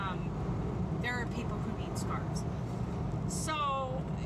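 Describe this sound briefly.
A woman talking over the steady low drone of a truck's engine and road noise, heard inside the cab while driving.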